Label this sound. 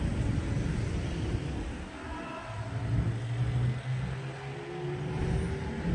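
engine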